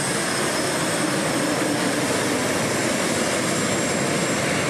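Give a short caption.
Messerschmitt Me 262's twin jet engines running as it taxis.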